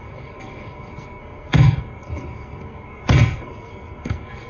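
Two sharp thuds about a second and a half apart as a lump of soft bread dough is slapped down onto a countertop, then a fainter knock near the end.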